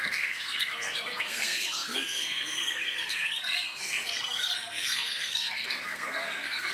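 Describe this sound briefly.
Caged white-rumped shamas (murai batu) singing: a loud, dense, unbroken mix of overlapping whistles, trills and chattering calls, with human voices mixed in.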